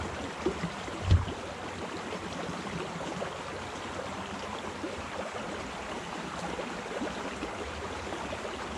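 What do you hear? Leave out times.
Shallow creek water running steadily over a rocky bed.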